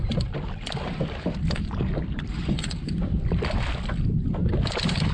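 Wind rumbling on the microphone, with scattered small knocks. Near the end a hooked redfish thrashes and splashes at the surface beside the kayak.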